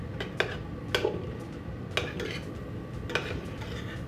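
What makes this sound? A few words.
ladle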